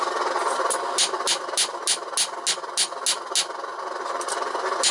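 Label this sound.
hammer on anvil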